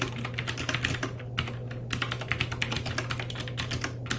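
Typing on a Lofree wireless mechanical keyboard with round, typewriter-style keycaps: a rapid stream of clacky key clicks, broken by two short pauses.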